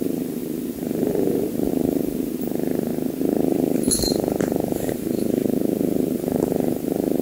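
Tabby kitten purring steadily, the purr swelling and easing with each breath in and out: the sound of a contented cat. Two short clicks about four seconds in.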